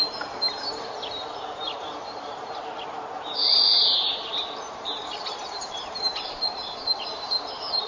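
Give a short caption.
Forest birds calling.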